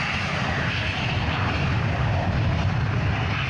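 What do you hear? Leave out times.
Jet aircraft engines running at the airport.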